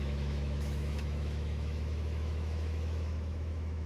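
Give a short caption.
Semi-truck's diesel engine pulling away under load, heard inside the cab while the driver works a manual gearbox.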